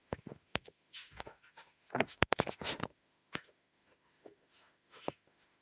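Irregular clicks, taps and short scuffs of fingers typing on a phone's on-screen keyboard and handling the phone, thickest and loudest a little past one and a half seconds in.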